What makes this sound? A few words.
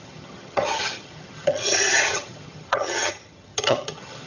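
knife chopping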